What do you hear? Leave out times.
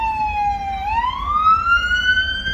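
Garda (Irish police) vehicle siren sounding a wail.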